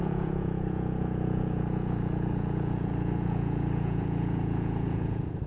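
Honda Wave110i motorcycle's single-cylinder four-stroke engine running steadily at low speed, its sound starting to drop away right at the end.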